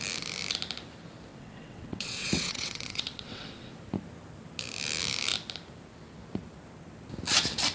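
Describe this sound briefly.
Pet brush raking through a cat's fur in scratchy strokes: three slow single strokes.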